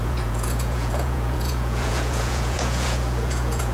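Scissors cutting through denim around a jeans back pocket: a series of faint snips, one sharper near three seconds in, over a steady low hum.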